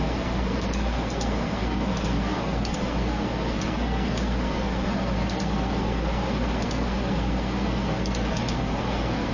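Computer mouse clicking, a dozen or so short, sharp clicks at irregular intervals, over a faint steady low hum.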